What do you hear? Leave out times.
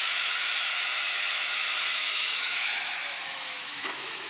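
Steady hiss of a welding arc tacking the metal tubing of a boat's solar arch.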